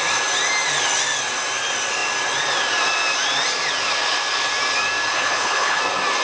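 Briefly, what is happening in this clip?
Nilfisk GM80 canister vacuum running with a steady high whine while a small turbo brush nozzle is worked over a fabric cushion. The pitch of the nozzle wavers up and down as it is pushed and pulled.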